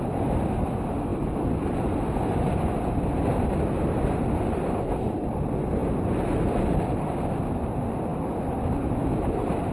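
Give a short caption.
Wind rushing over an action camera's microphone during a tandem paraglider flight: a steady buffeting roar of airflow that swells and eases slightly.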